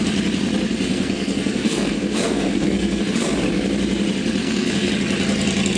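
2009 Yamaha R1's crossplane 'big bang' inline-four idling steadily through straight-piped Akrapovic exhaust with the catalytic converter removed.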